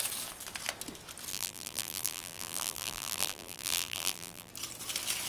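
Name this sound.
aluminium foil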